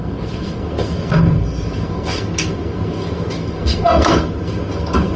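A door or cupboard being handled: a heavy knock about a second in, a cluster of clicks and knocks around three and a half seconds in, and a couple of lighter knocks near the end.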